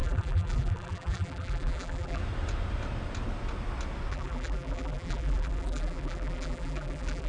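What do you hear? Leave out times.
Steady low rumble of a car's engine and tyres heard from inside the cabin while driving on the road.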